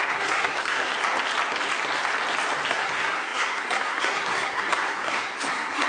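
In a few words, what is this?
applause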